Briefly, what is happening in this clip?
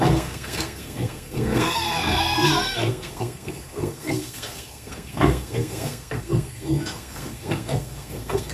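Piglets squealing in their pen.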